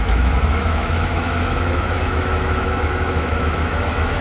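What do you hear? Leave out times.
Diesel earthmoving machinery running with a steady low rumble, while a reversing alarm beeps at an even pace for much of the time.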